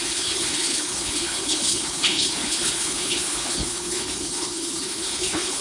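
Shower running behind a closed glass door: a steady hiss of falling water, with two small knocks, about two and three and a half seconds in.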